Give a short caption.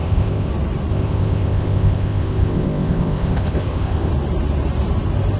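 Mercedes E 63 AMG's V8 engine pulling hard under acceleration, heard from inside the cabin as a steady deep drone over road and wind noise.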